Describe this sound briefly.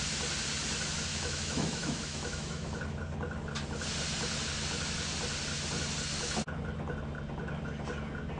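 Milking parlor machinery running steadily: the vacuum system's hum with the milking units' regular pulsation.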